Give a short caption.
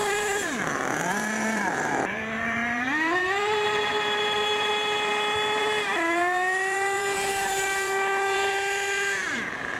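HPI Savage RC monster truck's 3.5 cc two-stroke nitro engine, revved hard again and again, its pitch climbing, holding and dropping.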